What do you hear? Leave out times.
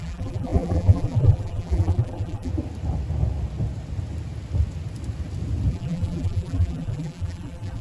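Rain falling steadily, with rolls of thunder: a couple of short low rumbles early on.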